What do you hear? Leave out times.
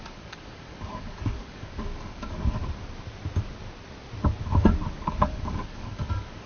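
Small metal parts being fitted by gloved hands into a painted pressed-steel Tonka fire truck body.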